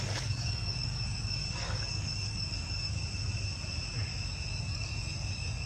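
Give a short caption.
Steady high-pitched insect drone of crickets or cicadas, holding a few even tones, over a low background rumble. A few faint clicks and rustles come and go.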